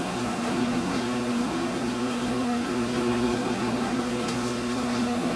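Steady electrical mains hum with a stack of even overtones, with a few faint ticks.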